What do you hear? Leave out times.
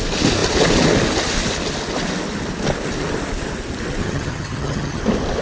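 Waves washing and splashing against the rocks of a jetty, with wind buffeting the microphone.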